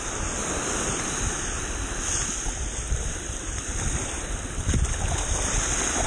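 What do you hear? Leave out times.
Small waves washing onto a sandy beach, with wind buffeting the microphone.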